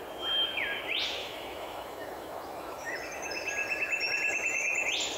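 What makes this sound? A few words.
bird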